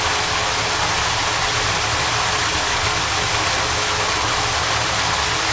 Povilai, Lithuania, the small dam
Small dam at a pond.